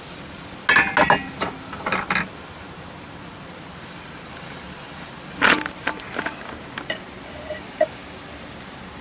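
Cookware handling: a saucepan's lid lifted off and set down with a short clatter of knocks about half a second in, then a bump about five and a half seconds in and a few scattered small clicks.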